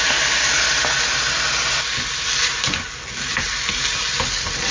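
Chopped tomato poured into hot oil with sautéed garlic and onion in a stainless steel pot, sizzling steadily, then dying down about two seconds in. A wooden spoon then stirs the mixture, with scattered light knocks against the pot.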